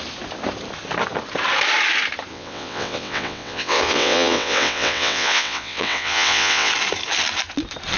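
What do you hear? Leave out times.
A plastic scoop digging into a tote of whole grain feed and pouring it into a plastic bucket.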